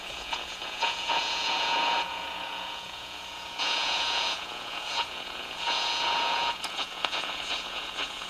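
Panasonic RF-1006MD transistor radio hissing static through its speaker with a faint steady whistle. The hiss cuts in and out in short spells, with scattered clicks and crackles, as the wiring at its newly added external power connector is handled.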